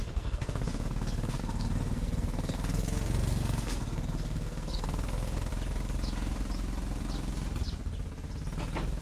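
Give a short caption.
Small motorcycle engine running as it tows a loaded cart along a bumpy dirt track, with scattered knocks and rattles.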